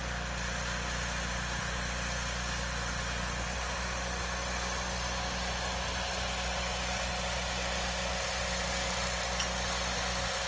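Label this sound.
welder engine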